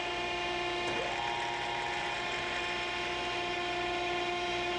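Okamoto hydraulic surface grinder running, a steady machine hum of several tones from its motors. Between about one and two and a half seconds in, an extra higher tone joins as the wheelhead's rapid up-and-down feed runs briefly.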